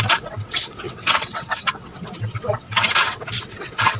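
Li-Ning No. 1 badminton string being pulled by hand through the racket's grommets on a stringing machine: several short hissing zips of string, with a pause about two seconds in.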